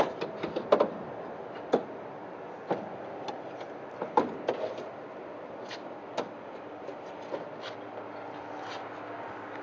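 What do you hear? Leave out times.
Irregular clicks, knocks and light clatter of the STOL CH 750's cabin door and its latch hardware being handled.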